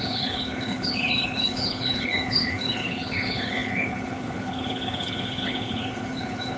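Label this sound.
bird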